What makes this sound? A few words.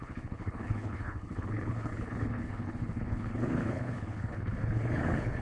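ATV engine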